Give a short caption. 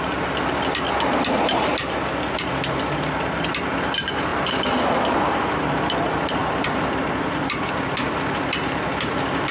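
Hydraulic bottle jack being pumped by hand with a long handle, giving repeated short metallic clicks. Under it runs the steady hum of a truck engine idling.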